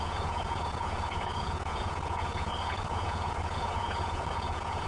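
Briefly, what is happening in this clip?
Steady heavy rain with a low rumble on an outdoor camera microphone, with a few sharp drip taps.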